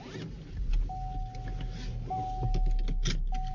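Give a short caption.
Car interior with the engine running.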